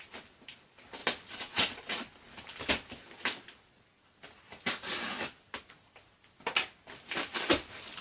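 Packing tape being picked at and peeled off a cardboard box, with irregular sharp clicks and crackles and a short rasping tear about five seconds in. A quick run of clicks comes near the end as a flap of the box comes open.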